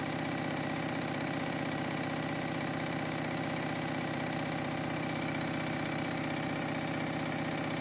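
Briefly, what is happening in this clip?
Front-loading washing machine running with its drum turning a load of wet towels: a steady motor hum that does not change.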